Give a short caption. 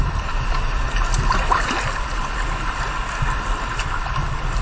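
Shallow seawater sloshing and wind on a camera held at the waterline, a steady low rumble, with faint voices of people in the background.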